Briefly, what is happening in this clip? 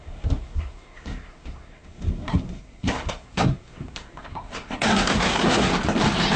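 Giant schnauzer puppy playing rough with a toy.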